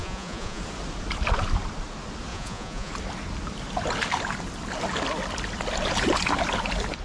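River water sloshing and splashing around a wading angler's legs, with scattered splashes about one and a half seconds in and again from about four to six and a half seconds.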